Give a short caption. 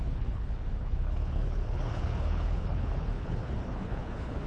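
Car driving.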